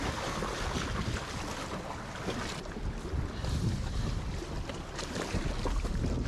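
Wind buffeting the microphone over water sloshing and splashing against the rocky shore and the inflatable dinghy.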